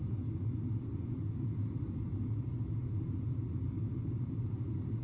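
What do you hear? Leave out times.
Steady low rumble of jet engines and rushing airflow heard inside an airliner cabin in flight.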